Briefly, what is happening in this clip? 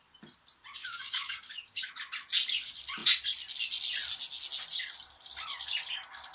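Budgerigars chattering: a fast, high twittering in long runs.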